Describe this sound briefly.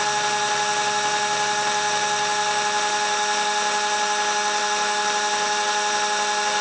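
PS134 Pro A/C refrigerant service machine running its refrigerant cleaning cycle: a steady mechanical hum made of several constant tones.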